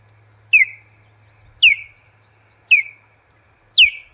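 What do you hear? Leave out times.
Osprey calling close to the microphone.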